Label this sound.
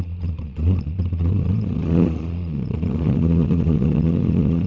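car engine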